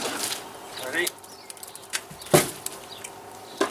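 Shovel blade scraping and scooping cow muck off the farmyard surface in short strokes, the loudest about two and a half seconds in.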